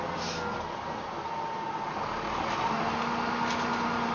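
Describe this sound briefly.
Dennis Trident double-decker bus with a Voith three-speed automatic gearbox, heard from inside the lower deck on the move.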